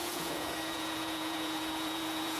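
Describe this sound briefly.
Wet-dry shop vacuum running steadily with a steady hum and a high whine as its hose sucks debris off a cabinet top.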